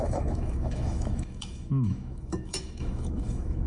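Light clinks of a spoon against ceramic breakfast dishes: two sharp ticks about a second apart. Between them, about two seconds in, comes a short, low vocal sound that falls in pitch.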